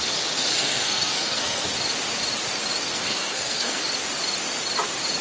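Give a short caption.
Insects calling: a steady high-pitched drone.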